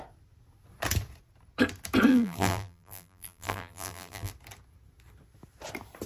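Plastic Zebra Mildliner highlighters clicking and clattering against each other as a handful is packed into an organizer compartment: a run of light clicks, with the loudest clatter about one and a half seconds in.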